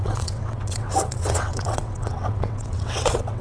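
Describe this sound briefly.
Close-miked eating sounds: a person biting and chewing mouthfuls of rice and meat curry, with irregular crunches, over a steady low hum.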